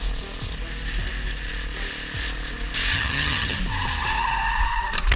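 Motorcycle engine running with the revs rising and falling, then from about halfway a loud hissing scrape of the bike skidding on the tarmac, ending in a sharp crash a little before the end as it goes down; the engine keeps running quietly afterwards.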